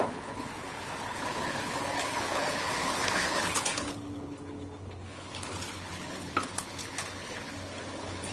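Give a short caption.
Small tracked robot platform driving, its drive motors running with a low hum that shifts in pitch, with scattered clicks and two longer surges of rushing noise.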